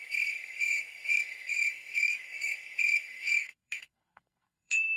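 A shrill, steady insect call, pulsing about twice a second, that stops abruptly after three and a half seconds. Near the end a second, slightly higher insect tone starts suddenly.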